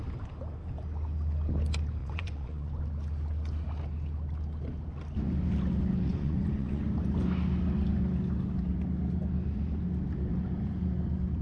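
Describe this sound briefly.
Steady low hum and wind noise of a fishing kayak out on open water.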